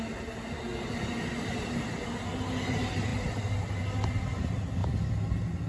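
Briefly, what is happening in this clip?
Amtrak ACS-64 electric locomotive's multi-chime air horn.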